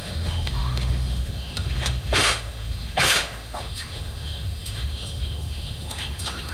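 Chickens clucking faintly in the background over a low rumble, with two sharp knocks about two and three seconds in.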